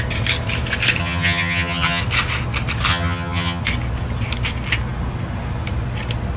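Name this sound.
paper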